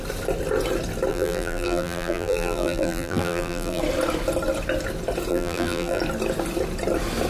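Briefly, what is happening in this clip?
Double-edge safety razor scraping through lathered stubble in short, irregular strokes, with a steady hum behind it.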